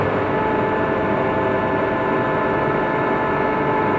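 RABOMA radial drilling machine running, its spindle drive giving a steady whine of several tones over a running hum, after a single click at the start.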